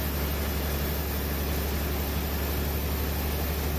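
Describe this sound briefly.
A large sawmill log band saw running steadily, with a strong constant low hum under even mechanical noise.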